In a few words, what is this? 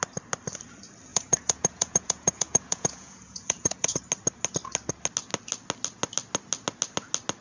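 massager buttons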